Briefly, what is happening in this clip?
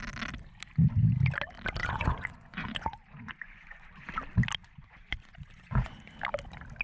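Swimmer's water noise heard through an underwater camera housing: muffled gurgling and sloshing with a low rumble, broken by irregular knocks and bumps.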